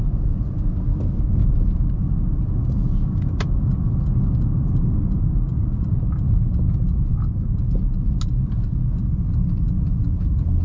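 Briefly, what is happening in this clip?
A 2009 Porsche Panamera Turbo's 4.8-litre twin-turbo V8 running under way, a steady low rumble mixed with road noise, with a few light clicks.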